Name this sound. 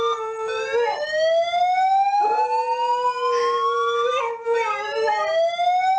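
siren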